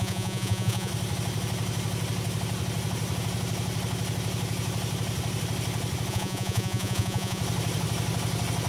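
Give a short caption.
Band sawmill running steadily, its drive giving a constant low hum.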